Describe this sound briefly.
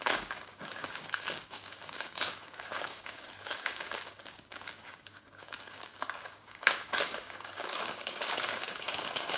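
Gift wrapping paper crinkling and rustling as a small present is unwrapped by hand: irregular crackling with a few sharper, louder crackles scattered through it.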